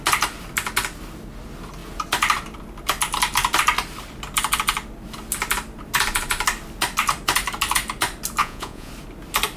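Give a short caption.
Typing on a computer keyboard.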